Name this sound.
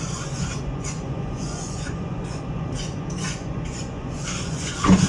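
whisk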